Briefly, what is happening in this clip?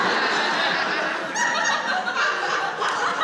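An audience laughing, the laughter gradually dying away.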